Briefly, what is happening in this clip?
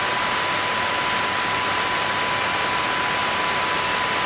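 Steady engine and propeller noise of a single-engine light airplane heard inside the cabin while it moves along the airstrip.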